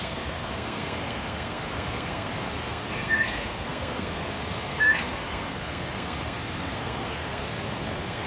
桃米巷, 桃米里, Taiwan - Birds call
Birds singing, Traffic Sound
Zoom H2n MS+XY
Puli Township, 桃米巷11-3號, 13 August 2015